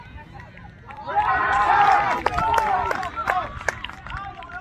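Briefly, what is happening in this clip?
Spectators shouting encouragement as a player runs in.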